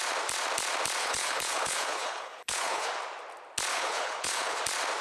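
.22 LR semi-automatic pistol firing a rapid string of shots, about three to four a second, each shot echoing. The string cuts off abruptly about two and a half seconds in and starts again a second later.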